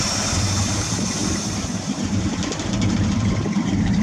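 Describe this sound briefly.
Chevy 350 cubic-inch small-block V8 in a 1950 Chevrolet Fleetline idling through dual exhausts.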